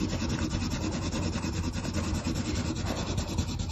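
Brown coloured pencil shading on paper: a faint, continuous scratchy rubbing of quick back-and-forth strokes.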